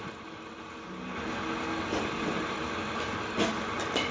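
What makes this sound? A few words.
pitching machine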